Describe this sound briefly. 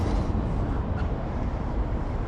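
Steady low outdoor rumble of road traffic and wind on a body-worn microphone, with a few scattered light clicks as a bicycle is wheeled along.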